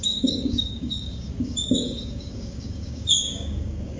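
Marker squeaking on a whiteboard as words are written: a series of short, faint, high squeaks, the longest about three seconds in.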